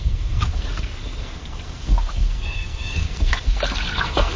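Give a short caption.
Sounds of a canoe on calm water: knocks of the wooden paddle and gear against the hull and some water movement, under a low wind rumble on the microphone.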